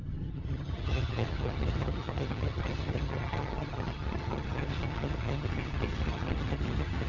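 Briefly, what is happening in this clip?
Alco diesel locomotive train on the rails.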